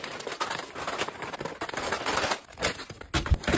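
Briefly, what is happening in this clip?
A few sharp knocks and rustles as small cardboard boxes drop into a plastic-lined bin.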